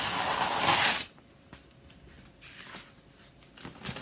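Adhesive Chalk Couture silk-screen transfer being peeled up off the pasted surface: a loud crackling rip that stops abruptly about a second in, then faint rustling as the sticky transfer is handled.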